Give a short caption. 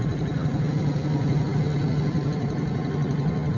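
Rice combine harvester's engine running with a fast, even chugging.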